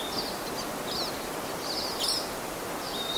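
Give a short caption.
Small birds chirping outdoors.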